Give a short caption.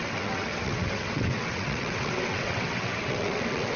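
Heavy rain pouring steadily in a constant hiss.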